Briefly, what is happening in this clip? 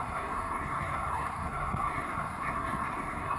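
A large flock of snow geese calling, a faint, steady chorus of many overlapping calls.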